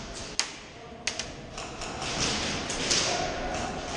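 Three sharp taps of airsoft play in the first second and a half, then rustling movement noise.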